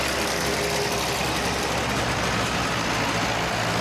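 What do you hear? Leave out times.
Vintage tractor engines running as a line of old tractors, a blue Fordson and a grey Ferguson among them, drives past one after another.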